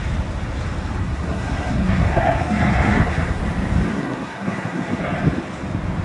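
Cessna 172's piston engine at low landing power as the plane touches down on a grass runway and rolls past, growing louder in the middle and easing after about four seconds. Wind buffets the microphone throughout.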